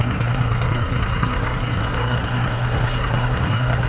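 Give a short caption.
John Deere loader tractor's diesel engine idling steadily, close by.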